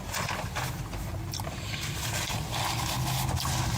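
Closed-mouth chewing of a crispy panko-breaded fish sandwich: a few faint, scattered crunching clicks. A low hum comes in near the end.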